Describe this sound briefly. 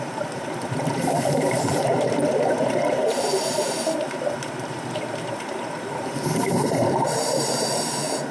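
Scuba diver's regulator breathing underwater.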